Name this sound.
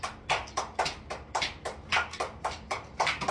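clapping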